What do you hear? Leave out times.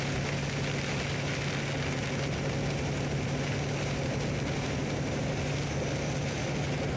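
Hard rain beating steadily on a vehicle's roof and windshield, heard from inside the cabin over the constant low hum of the running engine.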